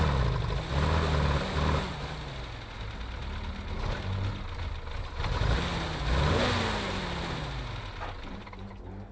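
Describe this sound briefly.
Car engine running and revving.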